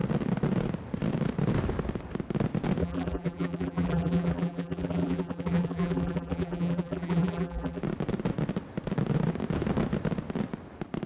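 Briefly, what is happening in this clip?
Aerial fireworks barrage: shells bursting one on top of another in a continuous rapid stream of bangs and crackle, without a pause.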